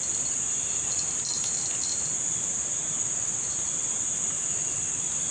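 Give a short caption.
Steady, high-pitched chorus of insects.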